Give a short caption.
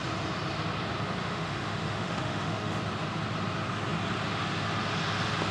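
Claas Jaguar 820 self-propelled forage harvester running under full load while chopping maize.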